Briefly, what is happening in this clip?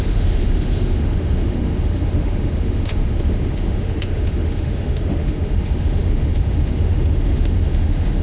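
Steady low rumble of a car's engine and road noise, heard from inside the cabin while driving.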